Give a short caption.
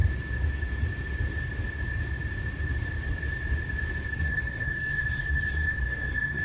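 Passing train's steel wheels squealing against the rail in one steady high-pitched squeal, over the low rumble of the moving cars. The squeal is typical of wheel flanges grinding through a tight curve such as the Horseshoe Curve.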